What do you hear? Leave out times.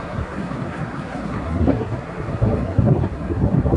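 Case IH MXM155 tractor's diesel engine running steadily under load as it pulls a Kverneland CLC tine cultivator through the soil, with irregular clanks and rattles from the cultivator frame and tines.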